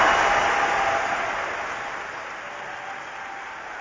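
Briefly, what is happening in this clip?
Audience applauding after the chorus's singing ends.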